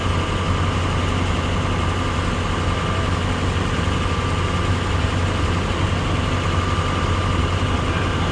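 Fire truck's diesel engine idling steadily: a low hum with a faint, even whine above it.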